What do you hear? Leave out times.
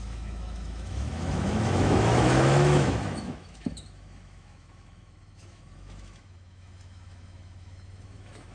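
Jeep Wrangler's engine revving hard under load as it climbs over rocks.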